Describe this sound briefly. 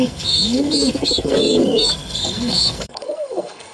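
Domestic pigeon cooing.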